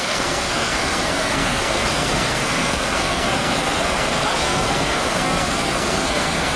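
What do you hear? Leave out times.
A steady noisy wash of heavy rain and rushing floodwater.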